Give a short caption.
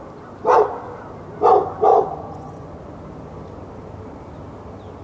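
A dog barking: single sharp barks and quick pairs or triples at irregular intervals.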